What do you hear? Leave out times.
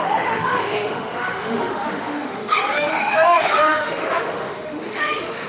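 Wrestling crowd chattering and calling out, many overlapping voices.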